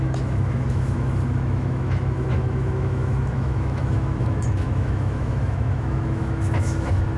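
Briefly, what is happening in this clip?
Tsugaru 21 diesel railcar running at low speed, heard from inside the cab: a steady low engine drone with a few steady tones above it and scattered short clicks.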